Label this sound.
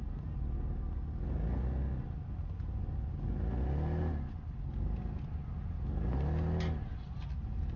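car engine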